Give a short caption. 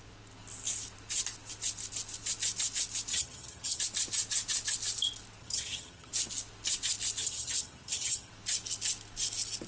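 Candy sprinkles rattling in a small shaker jar, shaken hard over a cake in quick runs of strokes.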